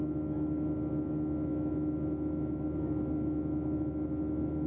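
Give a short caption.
Boeing 737-800's CFM56-7B turbofan engines heard from inside the cabin over the wing: a steady drone with a strong even hum and a few higher steady tones over a rush of air noise.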